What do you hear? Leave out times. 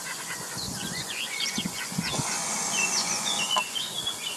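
Outdoor meadow ambience: small birds chirping and singing, with repeated insect-like trills.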